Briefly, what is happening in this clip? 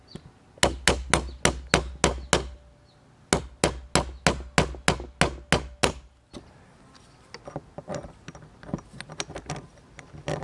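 Steel gears and parts of an old hand drill being fitted into its metal housing.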